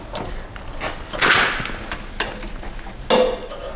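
Hand handling the throttle pedal linkage and its added coil spring on a John Deere 140 garden tractor, giving a few light metal clicks and scrapes. There are two sharper clicks, one about one and a half seconds in and one near the end.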